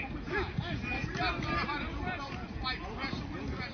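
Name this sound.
crowd chatter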